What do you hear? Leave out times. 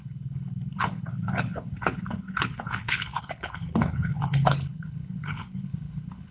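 Close-up mouth sounds of eating chicken neck by hand: biting, chewing and wet lip smacks in quick irregular clicks.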